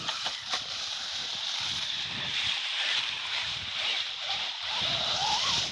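ZD Racing ZMT-10 RC monster truck driving through dry fallen leaves and grass: a steady crackling rustle of tyres churning the leaves, with a brief rising whine near the end.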